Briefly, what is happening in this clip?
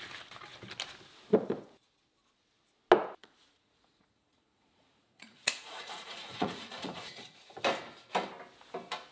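Sweet potato slices and a ceramic baking dish clinking and rustling in several short bouts of handling.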